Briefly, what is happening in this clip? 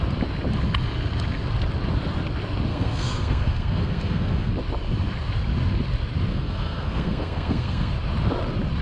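Steady low rumbling noise, with a few faint sharp ticks.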